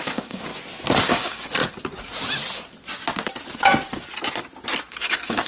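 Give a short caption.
Unpacking a new Dogado cookware set: a cardboard box opened and plastic wrapping rustled, with pans knocking.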